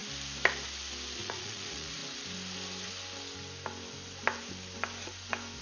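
Chicken and tomato sizzling in a frying pan as sliced bell peppers are pushed off a wooden cutting board into it, with sharp knocks of wood against the board and pan, once early and in a quick cluster toward the end.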